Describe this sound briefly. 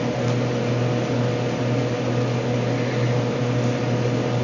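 Steady low machine hum, even throughout.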